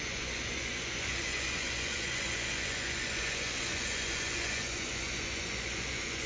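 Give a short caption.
Steady hiss of a welding arc laying a weld on a large steel pipe, over a continuous low machine hum.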